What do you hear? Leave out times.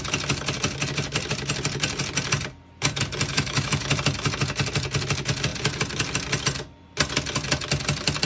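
Continuous typing on a 1941 Remington Quiet Model 1, a Noiseless-type portable typewriter.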